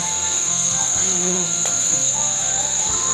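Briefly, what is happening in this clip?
Steady high-pitched chorus of crickets and other insects, unbroken, with a few faint clicks.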